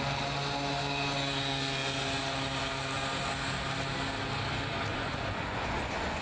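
A vehicle engine running steadily and loudly close by. Its pitch drops lower about halfway through.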